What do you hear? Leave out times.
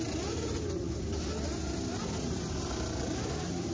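Motorcycle engines revving hard, their pitch climbing and falling again and again, with more than one engine going at once.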